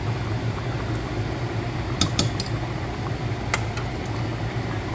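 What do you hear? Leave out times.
Coconut-milk broth boiling in a stainless steel pot under a steady low hum. A few sharp clinks of a metal ladle and bowl against the pot come scattered through.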